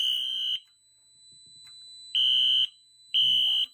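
Wheelock NS fire alarm horn sounding in the code 3 (temporal-three) pattern. There is one half-second horn blast, a pause of about a second and a half, then two more half-second blasts, the start of the next cycle. The system is in alarm after a magnet test of the smoke detector; a faint steady high tone runs underneath and stops near the end.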